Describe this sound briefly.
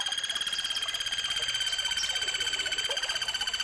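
Flameback woodpecker giving a long, loud, rapid monotone trill at one steady pitch.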